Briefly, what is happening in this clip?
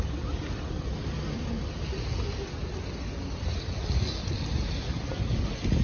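Wind buffeting the microphone outdoors: an uneven, gusty low rumble with no steady tone.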